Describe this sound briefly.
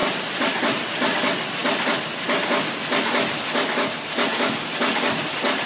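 Sheet-fed creasing machine with high-pile feeder and Heidelberg Ti 56 buckle folder running in production, feeding and creasing sheets inline. It makes a steady hiss of air over a regular mechanical clatter that beats evenly throughout.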